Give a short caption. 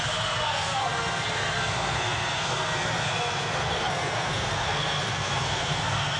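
Jet aircraft engine noise: a loud, steady rush with a thin whine that slowly glides up and down in pitch as a jet flies past.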